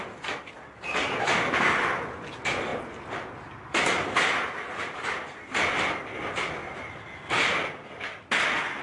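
Clattering and scraping as rubble and corrugated metal roofing sheets are pulled and shifted, with knocks and noisy bursts that start and stop abruptly several times.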